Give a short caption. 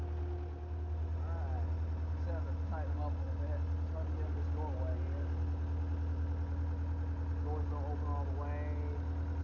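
Skid steer engine running steadily, heard from inside the operator's cab.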